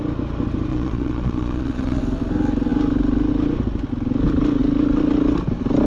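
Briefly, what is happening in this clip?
Dirt bike engine running steadily at trail-riding pace.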